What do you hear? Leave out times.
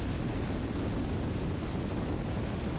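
Steady road and wind noise of a car driving along a highway.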